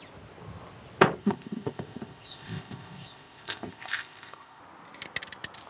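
Apples being handled and taken out of a wooden crate: scattered knocks and clicks of fruit against fruit and wood, with a sharper knock about a second in and a quick run of light clicks near the end.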